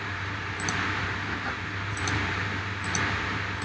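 A few faint computer mouse clicks, about four spread through a few seconds, over a low steady hum and hiss from the microphone.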